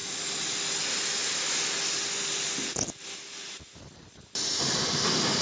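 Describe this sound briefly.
Steady hissing of the oxy-fuel cutting torch on a CNC profile gas cutting machine, cutting steel plate.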